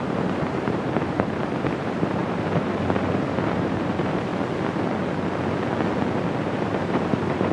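Steady hiss and surface noise of an early-1930s film soundtrack, with a few faint crackles.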